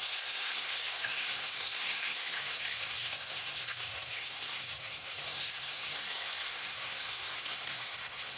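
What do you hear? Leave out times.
Batter-coated potato pieces going into hot mustard oil in a kadhai, setting off loud, steady deep-frying sizzle.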